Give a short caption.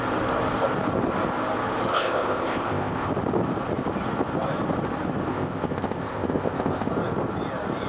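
A river cruise boat's engine running steadily under way, a constant drone heard from inside the cabin.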